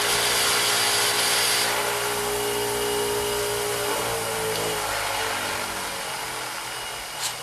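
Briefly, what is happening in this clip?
Bench grinder starting up and running with a steady hum while a tungsten electrode is ground to a point on its stone wheel.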